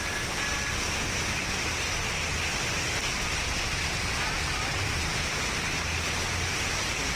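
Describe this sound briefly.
Fountain water jets falling and splashing into the pool: a steady, unbroken rush of water.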